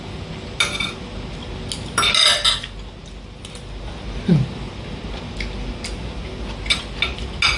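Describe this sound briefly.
Metal spoon and fork scraping and clinking against a stainless steel serving bowl and a ceramic plate while food is served and eaten: a dozen or so sharp separate clinks.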